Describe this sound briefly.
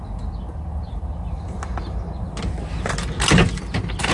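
A few light clicks and a sharp knock.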